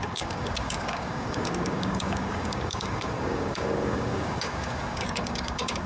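Small metal parts clicking and clinking irregularly as bolts, washers and a spacer are handled and fitted to a metal exhaust-hanger bracket on a motorcycle frame, with a quicker run of clicks near the end, over a steady low background noise.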